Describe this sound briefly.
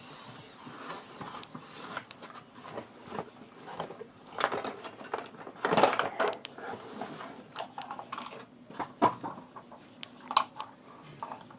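Rubber eraser scrubbing back and forth on paper, rubbing out a pencil-drawn guide circle, in short uneven bursts with scattered light taps and clicks.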